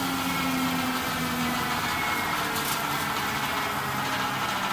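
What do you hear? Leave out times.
SW420 hammer-mill feed crusher running with a steady whine over rushing noise.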